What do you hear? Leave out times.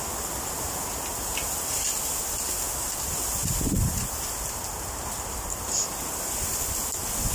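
A spade scooping and scraping soil and tipping it into a plastic plant pot to heel in a laurel.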